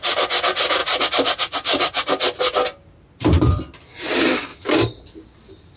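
A candle rubbed hard on a metal box grater, shaving the wax in fast, even rasping strokes, about seven a second, which stop about two and a half seconds in. After that come a few separate knocks and a short rustle.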